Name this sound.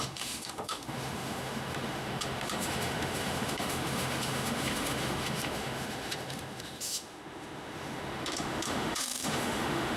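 cordless ratchet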